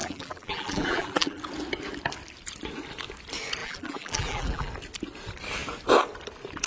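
People eating with their mouths close to the microphone: slurping and chewing wide buckwheat noodle sheets and meat, with wet smacking mouth noises and a couple of sharp clicks near the end.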